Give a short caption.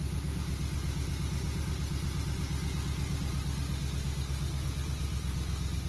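C3 Corvette's V8 idling steadily through used side pipes with built-in mufflers, really quiet for side pipes; the owner takes them for reverse-flow side-pipe mufflers, the quietest kind.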